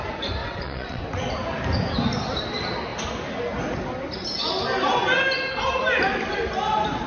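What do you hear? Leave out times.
Basketball bouncing on a hardwood gym floor during play, with a few sharper knocks, under steady spectator chatter echoing in a large gymnasium.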